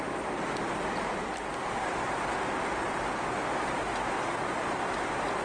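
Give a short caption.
Steady, even rush of airliner cabin noise inside a Boeing 777-300ER in cruise flight: the airflow and engine noise that fills the cabin, with no separate events standing out.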